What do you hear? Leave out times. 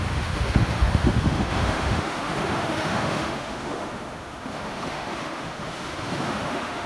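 Ocean surf.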